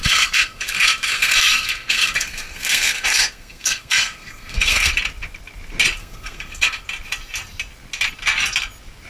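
A bundle of steel fence T-posts clanking and rattling against each other as it is lifted and carried: a fast, irregular run of metal-on-metal clanks.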